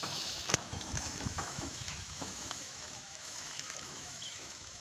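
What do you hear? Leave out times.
Goat meat sizzling over charcoal on a wire grill rack, a steady high hiss. Scattered sharp clicks and knocks come from metal tongs on the rack as the meat is turned.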